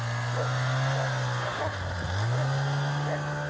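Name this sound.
snowmobile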